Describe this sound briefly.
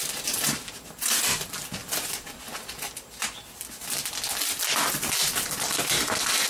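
Clear plastic wrap on a cardboard shipping box crinkling and rustling in irregular bursts as the box is handled.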